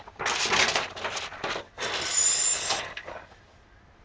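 A large sheet of drawing paper rustling and crinkling as it is handled and moved, in two spells of about a second each; the second ends about three seconds in.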